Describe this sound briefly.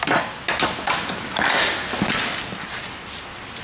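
Metal clanks and knocks as a truck's steering linkage is picked up off a concrete floor and handled: half a dozen sharp strikes.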